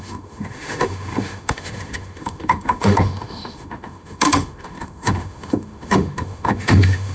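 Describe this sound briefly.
Irregular small clicks and taps of fingers working the retaining clip off the hot water flow sensor on a Vaillant ecoTEC boiler.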